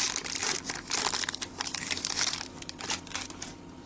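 Foil wrapper of a 1991 Fleer Ultra baseball card pack crinkling rapidly as it is opened by hand, dying away about three seconds in.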